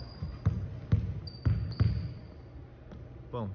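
A basketball dribbled four times in quick succession on a hardwood gym floor, with short high squeaks of sneakers on the boards as the player works the ball into a shot.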